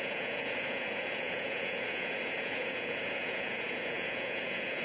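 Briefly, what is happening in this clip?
Soko G2 Galeb's single Rolls-Royce Viper turbojet running on the ground.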